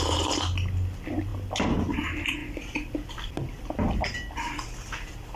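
Slurping a sip of hot coffee from a mug, followed by scattered clicks and chewing as soft bread is bitten and eaten.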